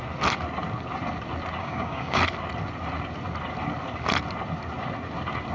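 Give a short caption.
Dishwasher wash cycle heard from inside the tub: a steady rush of water spraying from the pump-fed spray arms.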